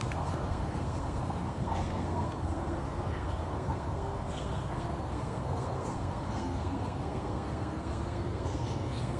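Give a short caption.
Outdoor background noise: a steady low hum with scattered faint bird chirps.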